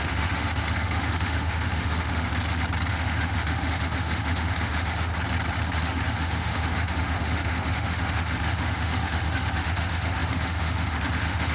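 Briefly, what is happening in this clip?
Bristol Hercules 14-cylinder sleeve-valve radial aero engine running steadily on a test stand, with a loud, even low drone.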